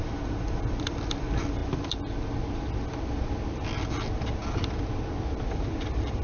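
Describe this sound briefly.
Steady low rumble of a car driving slowly, engine and road noise heard from inside the cabin, with a few faint scattered clicks.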